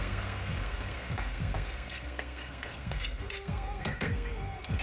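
Water-thinned curry masala sizzling in hot oil in a stainless steel pan, the sizzle dying down over the first couple of seconds. A metal spoon then stirs the pan, clinking and scraping against the steel, more often near the end.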